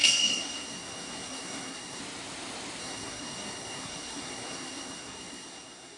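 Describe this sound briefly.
Mountain stream water rushing steadily.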